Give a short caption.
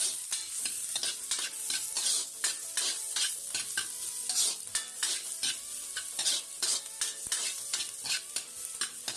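Chopped garlic, onion and chilies sizzling in hot oil in a wok while a metal ladle stirs them, scraping and clacking rapidly against the pan.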